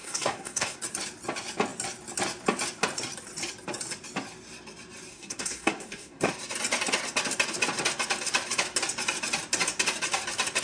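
A wire whisk beats fast against a metal bowl in a rapid run of clinks and scrapes. It eases off for a couple of seconds about halfway through, then picks up again. It is whipping a cooked egg-yolk custard to cool it.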